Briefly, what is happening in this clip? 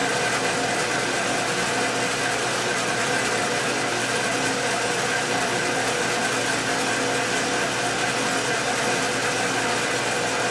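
Metal lathe running steadily on power feed, turning a round piece of hard steel stock: an even mechanical hum with several steady tones from the motor and gearing, unchanging throughout.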